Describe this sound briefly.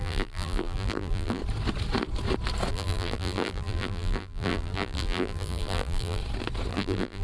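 Close-miked crunching and chewing of a dry chunk of loess clay: dense, irregular crackly crunches over a heavy low rumble.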